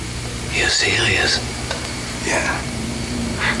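A man's short, breathy, whispered vocal sound about a second in, and a fainter one about two and a half seconds in, over a low steady hum.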